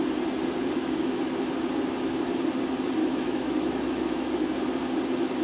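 Steady machine hum from the CNC milling machine while the tool is touched off, with one constant low tone and a faint high whine, no change throughout.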